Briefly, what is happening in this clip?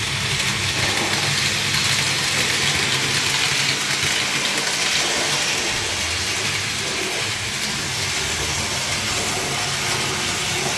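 N gauge model trains running on the track, a steady motor whir and wheel noise.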